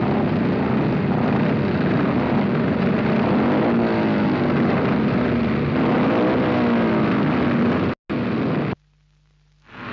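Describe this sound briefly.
Speedway motorcycle engines running and revving.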